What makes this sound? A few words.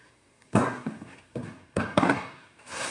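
jigsaw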